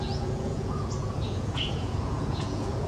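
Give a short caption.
Several birds chirping.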